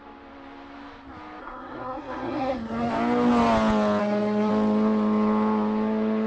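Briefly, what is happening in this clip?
Rally cars passing at full throttle on a gravel special stage, one after the other: each engine is held at high revs, loudest as it goes by, and drops in pitch as it passes. A single sharp crack sounds between the two passes.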